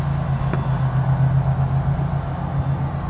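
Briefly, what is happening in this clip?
Electric RC plane flying overhead: the Scorpion 2208 brushless motor turning an APC 9x4.7 propeller gives a steady low drone with a fine regular pulsing.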